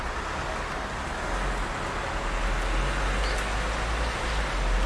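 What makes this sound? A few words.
outdoor ambience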